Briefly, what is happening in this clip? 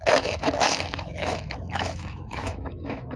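Crispy snacks being bitten and chewed.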